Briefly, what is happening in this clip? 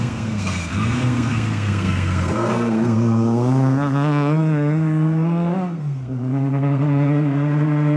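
Lada rally cars' four-cylinder engines at full throttle on gravel.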